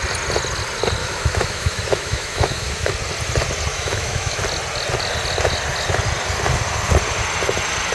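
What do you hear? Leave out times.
A passing vehicle.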